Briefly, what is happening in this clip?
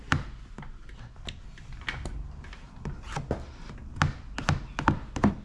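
Irregular light taps and knocks, about a dozen, as a plastic squeegee works wet paint protection film onto a car's front bumper.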